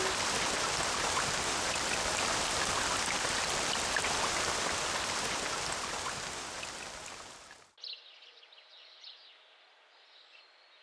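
Steady heavy rain, fading over a couple of seconds and stopping about seven and a half seconds in. After that come a few faint, scattered bird chirps.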